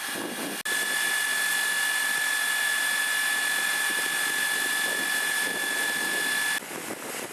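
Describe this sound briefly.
Engine-driven fire-service machinery, most likely the fire engine's pump, running steadily: a constant high whine over a broad engine rush.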